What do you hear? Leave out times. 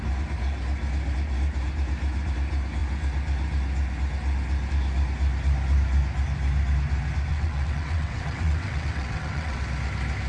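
1988 Mustang GT's modified 306 cu. in. small-block Ford V8 idling steadily, breathing through long-tube headers and Mac pro-dump mufflers.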